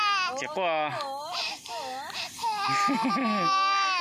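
Infant crying in long wailing cries, a long held wail near the end, with an adult voice talking over it.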